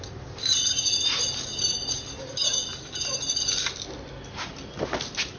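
Nunchaku's metal chain jangling and clinking in quick bursts as the nunchaku is swung through a series of strikes.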